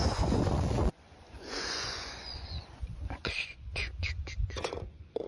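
Wind buffeting the microphone, cutting off suddenly about half a second in, followed by a run of short knocks and clicks.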